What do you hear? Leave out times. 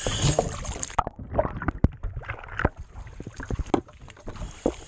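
Water sloshing and splashing around an action camera as it moves at the waterline and dips below the surface, with irregular rushes of noise that go muffled under water.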